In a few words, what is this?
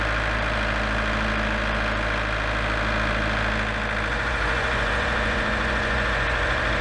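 diesel generator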